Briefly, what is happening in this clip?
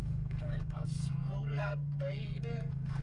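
Steady low drone of a Mazda car's engine and road noise heard inside the cabin while driving.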